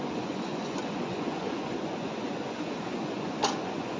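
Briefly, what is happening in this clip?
Steady rush of a shallow river flowing over rocks, with scattered sharp clinks and knocks of metal cookware being handled: a steel plate and knife, a portable gas stove and its canister, a frying pan set down.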